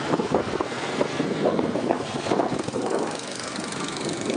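Busy street traffic close by: motorbike and scooter engines running continuously, with cars passing.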